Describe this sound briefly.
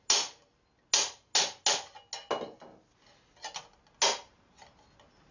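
Small hammer striking a tube of 16-gauge sheet steel held over an anvil horn, giving sharp ringing metallic taps.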